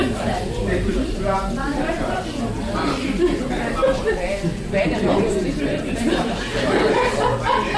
vienna, schidgasse, beizn - wien, schildgasse, beizn
cityscape vienna, recorded summer 2007, nearfield stereo recordings